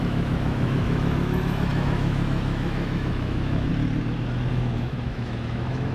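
Second-generation Audi R8 Spyder's 5.2-litre V10 running at low revs as the car rolls slowly past and away, its note rising a little about three and a half seconds in.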